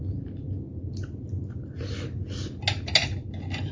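Close-up eating sounds: chewing and fingers handling soft dumplings on a plate, heard as a string of short crackly smacks. They grow louder from about three seconds in, the loudest right at the end as a momo is picked up. A low steady hum runs underneath.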